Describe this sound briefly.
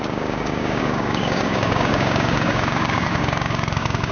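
Yerf-Dog go-kart's small engine running as the kart drives around, rising and falling in level and pitch as it passes.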